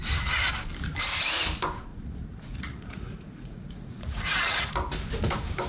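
Cordless drill being fitted onto the shaft of a piston fly cutter mounted in a small-block Ford cylinder head. There are a few short bursts of drill and chuck noise, the loudest about one and a half seconds in and another a little past four seconds, then light clicks and knocks near the end.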